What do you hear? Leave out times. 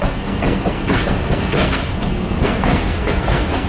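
Passenger train wheels clattering over rail joints and switch points: a steady rumble broken by frequent, irregular sharp clacks.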